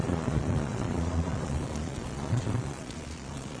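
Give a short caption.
Heavy rain pouring down during a thunderstorm, with three rolls of thunder.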